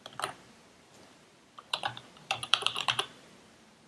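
Typing on a computer keyboard: a few keystrokes near the start, then a quick run of keystrokes in the second half as a short search word is typed.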